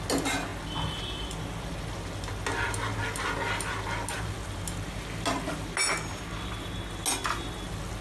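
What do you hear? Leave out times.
Gravy sizzling in a frying pan while a metal spatula stirs the gobi Manchurian balls, knocking against the pan in about five sharp clicks.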